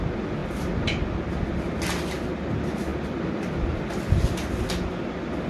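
Scattered sharp clicks and light knocks as a bicycle's saddle and seat post are handled and fitted, over a steady background rumble.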